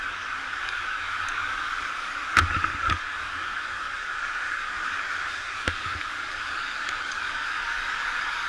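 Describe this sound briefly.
Steady rush of wind and bicycle tyres on wet pavement while riding in the rain, picked up by a bike-mounted camera.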